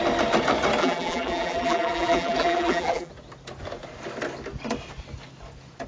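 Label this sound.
sewing machine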